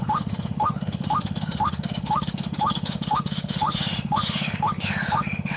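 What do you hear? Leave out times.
White-breasted waterhen calls.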